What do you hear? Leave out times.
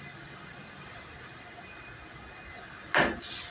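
Short clinks and knocks of metal kitchenware.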